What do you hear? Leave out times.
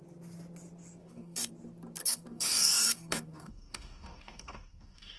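A small electric drill boring a hole into the broken end of a wooden teapot handle. The hole will take an epoxy pin to rejoin the break.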